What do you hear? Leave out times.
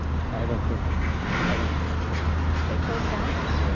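Busy city street traffic: cars and buses passing with a steady rumble of engines and tyres, with slow rises and falls in engine pitch as vehicles pull away.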